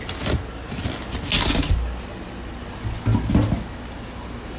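Cardboard and styrofoam fish shipping box being opened: three short bursts of scraping and rustling, the loudest about one and a half seconds in.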